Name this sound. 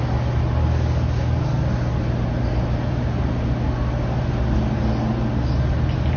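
air conditioner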